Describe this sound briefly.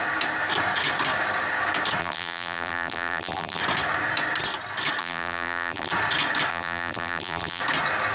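Automatic rebar stirrup-bending machine running, driven by a 1.5 hp single-phase electric motor: a steady mechanical running noise with rapid, irregular metal clattering and clicking as it bends wire into stirrups.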